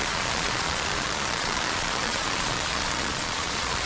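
Steaming hot-spring water rushing and splashing down over rocks in a steady, unbroken rush.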